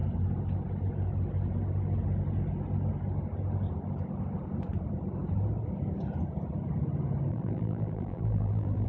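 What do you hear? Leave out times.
Double-decker bus running along a highway: its diesel engine drones steadily under a layer of road noise, the engine note dropping and rising again a few times.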